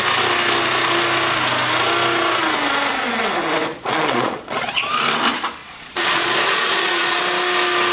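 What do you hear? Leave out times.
Cordless drill running in long steady spells with a whine whose pitch sags under load, driving screws into an aluminium kitchen cabinet frame.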